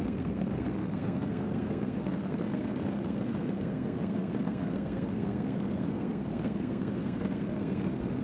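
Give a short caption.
Steady cabin noise inside a Boeing 737-800 on the ground after landing: its CFM56 jet engines running with a constant low hum, at an even level with no sudden changes.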